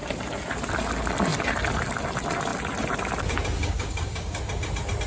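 Pot of kimchi hot pot boiling, a faint crackly bubbling. A low rumble comes in over the last couple of seconds.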